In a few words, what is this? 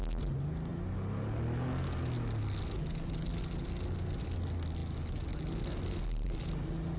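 car engine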